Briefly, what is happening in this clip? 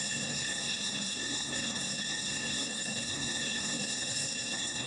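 CabKing 6-inch cabochon machine running with water dripping over its wheels while a stone on a dop stick is ground against a wet wheel: a steady high whine over a grinding hiss.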